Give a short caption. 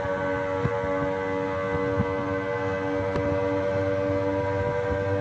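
Suzuki two-stroke pickup engine held at high revs at road speed, a loud, steady drone that holds its pitch throughout.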